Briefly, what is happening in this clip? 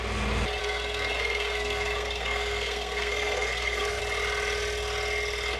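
Excalibur scroll saw running, its blade stroking up and down as it cuts a wooden pattern piece.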